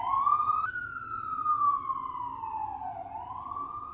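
Really loud emergency vehicle siren wailing, its pitch sweeping slowly up and down: a short rise, a long fall lasting about two seconds, then a rise again near the end.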